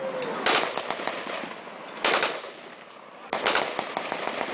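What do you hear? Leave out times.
AKS-74U (5.45×39) firing full-auto: a string of short bursts of rapid shots.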